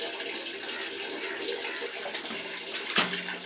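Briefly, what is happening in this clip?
Water splashing and running onto a tiled bathroom floor as feet are washed and rinsed with water poured from a plastic mug.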